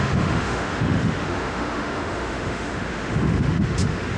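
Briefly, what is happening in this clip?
Light, irregular footsteps on a dirt path.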